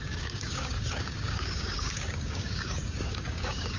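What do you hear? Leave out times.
Steady low rumble on the phone's microphone, with faint high chirps and light clicks over it.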